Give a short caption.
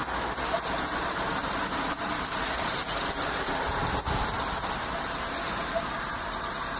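Zitting cisticola singing.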